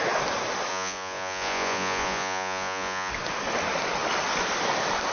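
Small waves washing onto a sandy beach: a steady rush of surf, with wind on the microphone.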